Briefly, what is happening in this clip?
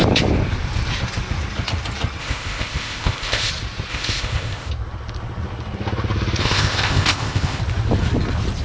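A small engine running steadily.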